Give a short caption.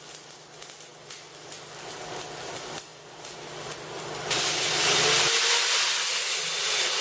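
Electric arc welding on steel, crackling and sputtering unevenly.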